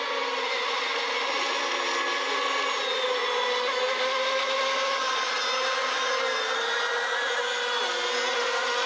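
Several radio-controlled racing model boats running together, their motors whining at high revs in overlapping pitches that waver up and down.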